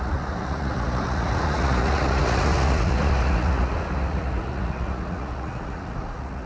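2017 Jeep Wrangler Rubicon, with its 3.6-litre V6, driving past: engine and tyre noise grows to a peak about three seconds in, then fades, and cuts off suddenly near the end.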